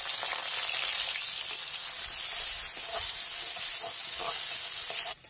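Thinly sliced onions hitting hot oil in a wide aluminium kadai and frying with a steady sizzle as they are stirred with a spatula, the first stage of making crisp fried onions (birista). The sizzle cuts off suddenly near the end.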